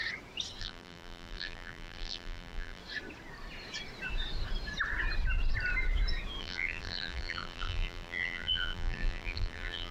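Birdsong: many short chirps and whistles from several birds, sparse at first and busier from about three and a half seconds in, with a faint low rumble underneath.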